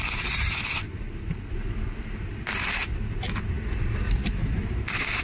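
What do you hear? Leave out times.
Steel bar and bearing-mounted homemade tool being handled on a metal bench.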